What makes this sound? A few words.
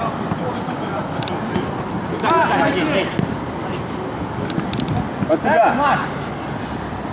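football players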